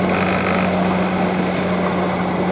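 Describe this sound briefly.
Distant diesel engine of a ballast cleaning machine running, heard as a steady low hum that sinks slightly in pitch as it draws away.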